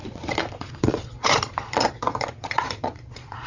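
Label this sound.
plastic bag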